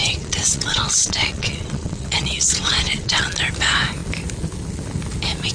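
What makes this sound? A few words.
whisper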